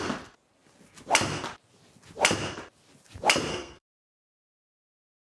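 Golf driver swung four times in quick succession, about a second apart. Each time a short swish is followed by the sharp crack of the clubhead striking the ball. The sound then cuts off to silence just past the middle.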